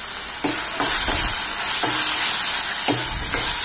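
Onions, tomatoes and green chillies sizzling in hot oil in a stainless steel kadai while a metal spoon stirs and scrapes the pan, with several short knocks of the spoon against the steel from about half a second in.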